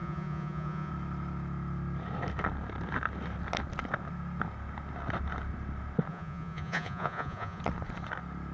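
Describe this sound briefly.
Snowmobile engine idling steadily.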